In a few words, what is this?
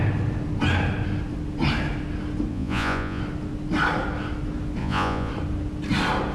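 breathing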